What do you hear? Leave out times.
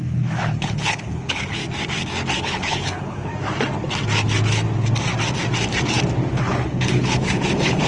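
Sandpaper rubbed back and forth on a steel rear axle shaft in quick, repeated rasping strokes. It is polishing the scoring lines off the shaft's seal running surface, the wear that made the axle seal leak.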